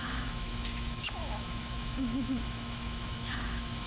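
Soft kissing smacks made with the lips. One sharp smack comes about a second in, with a brief low hum and soft breathy sounds between the smacks.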